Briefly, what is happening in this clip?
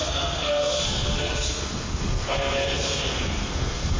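A man's voice speaking in a lecture, over a steady low rumble.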